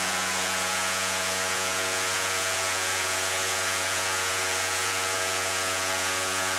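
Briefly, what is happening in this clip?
Suzuki engine running flat out, steady, turning a 171 cm propeller that pulls about 180 kg of static thrust. The propeller loads the engine so that it cannot rev out fully, a sign that the blade pitch is too coarse.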